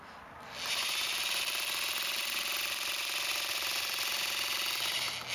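Corded hammer drill boring into a concrete slab, starting about half a second in and then hammering steadily with a very fast, even rattle. It stops for a moment near the end and starts again.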